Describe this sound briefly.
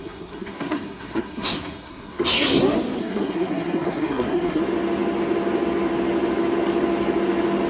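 LeBlond heavy-duty gap-bed lathe: with the motor running, the headstock levers click a few times.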